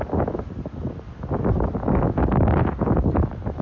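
Wind buffeting the microphone in uneven gusts, louder through the middle of the clip.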